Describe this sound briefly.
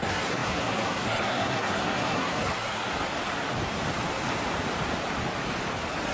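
Wind-driven waves on a wide reservoir washing onto a stone shoreline, heard as a steady rush mixed with wind on the microphone.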